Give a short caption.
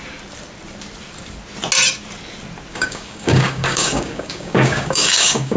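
Metal slotted spoon stirring chopped okroshka ingredients in an enamel pot.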